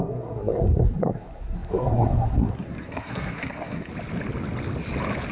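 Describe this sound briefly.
Sea water splashing and churning around swimmers kicking at the surface, heard from a camera at and under the water.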